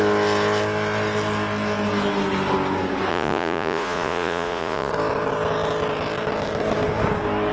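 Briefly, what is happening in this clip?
Supercharged, methanol-fuelled Holden Commodore doing a burnout: the engine is held high in the revs and wavers up and down over the noise of the spinning tyres.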